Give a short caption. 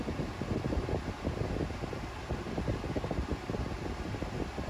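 Steady blowing of a car's air-conditioning fan inside the cabin, with a low rumble under it.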